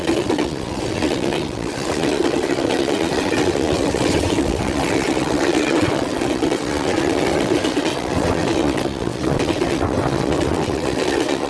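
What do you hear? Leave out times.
Norfolk Southern freight train rolling steadily past, its cars' wheels clicking over the rail joints in a continuous clickety-clack over a loud rumble.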